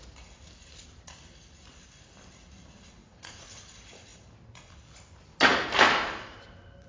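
Light taps and clicks of kitchenware, then about five and a half seconds in a loud crash of metal pots and pans, two hits close together, that dies away into a lingering metallic ring.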